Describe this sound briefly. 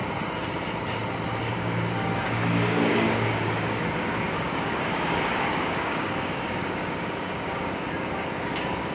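Steady background traffic noise.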